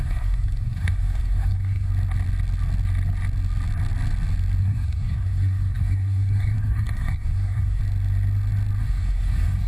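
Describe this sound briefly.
ATV engine running steadily at low trail speed, a deep, even hum, with a few brief knocks and rattles as the machine rides over rough ground.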